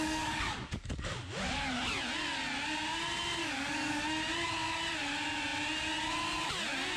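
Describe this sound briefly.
FPV quadcopter's brushless motors and propellers whining, the pitch rising and falling with the throttle.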